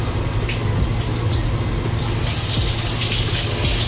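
Kitchen tap running with water splashing over hands in the sink, the rush getting louder a little past halfway.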